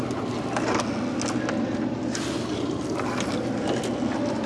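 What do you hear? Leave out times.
Small boat's engine running steadily at a low drone, with scattered light knocks and clicks over it.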